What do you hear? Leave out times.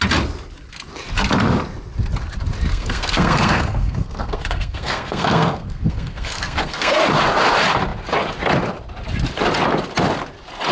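Wooden boards laid as snake cover being lifted and shifted: a string of irregular scrapes and knocks of wood.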